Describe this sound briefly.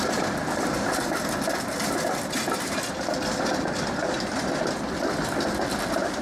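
Trams rolling through a tram junction, steel wheels clicking and clattering over the points and rail crossings, with brief squealing tones from the wheels.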